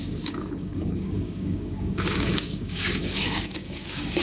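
Nylon shopper bag being handled and pulled open by hand, its fabric rustling and crinkling, louder from about two seconds in, with a few small clicks.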